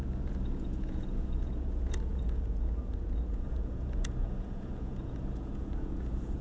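Inside a moving car: steady low engine and road rumble with tyre noise on a wet road, and two brief sharp clicks about one and a half and four seconds in.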